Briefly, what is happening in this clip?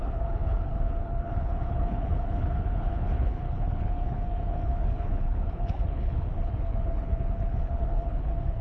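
A 3,000-watt electric bike's motor whining steadily at cruising speed, with wind rushing over the microphone.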